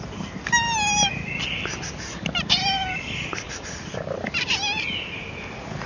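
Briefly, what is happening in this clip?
Domestic cats meowing up close.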